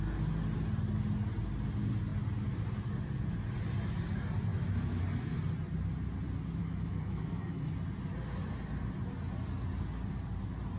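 Steady low mechanical rumble with a faint hum, like a motor running.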